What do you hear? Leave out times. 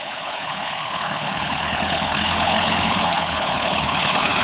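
Massey Ferguson 385 tractor's diesel engine running steadily as the tractor pushes sand with its front blade.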